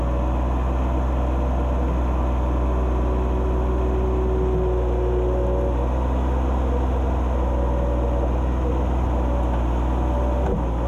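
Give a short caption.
John Deere 2210 sub-compact tractor's three-cylinder diesel engine running steadily under load as its front loader works a rotted apple stump out of the ground.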